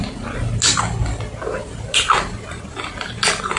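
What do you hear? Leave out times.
Mouth chewing crunchy fried chicken: soft, faint crunches and mouth sounds.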